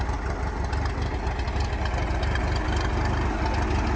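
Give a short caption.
1936 McCormick-Deering 10-20 tractor's four-cylinder engine idling steadily.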